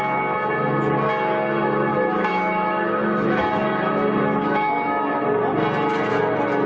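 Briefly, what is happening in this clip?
Several large church bells ringing together in a full, continuous peal, their overlapping tones sounding without a break.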